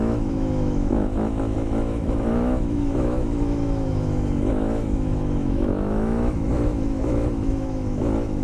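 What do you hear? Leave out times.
Yamaha YZ250F four-stroke single-cylinder dirt bike engine heard from the rider's seat, revving up and down over and over as the rider shifts gears and holds the front wheel up in a wheelie. Steady wind noise on the microphone runs underneath.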